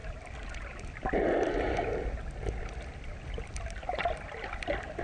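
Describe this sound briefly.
A swimmer breathing underwater, heard through a chest-mounted GoPro's waterproof housing.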